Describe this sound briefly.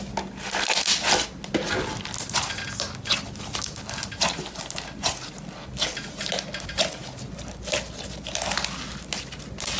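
Hands squishing, stretching and folding a translucent red slime, making irregular sticky crackles and pops.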